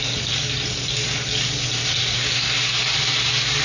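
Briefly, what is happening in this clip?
Fresh spinach sautéing over high heat in a pan of sun-dried tomato oil, sizzling.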